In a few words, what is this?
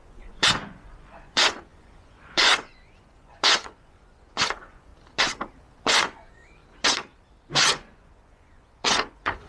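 knife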